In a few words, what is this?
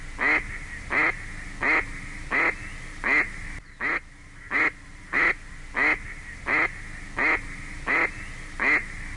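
dog, duck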